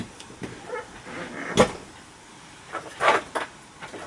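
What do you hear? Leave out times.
Plastic marker caps clicking and marker barrels knocking on the desk as one alcohol marker is put down and the next picked up.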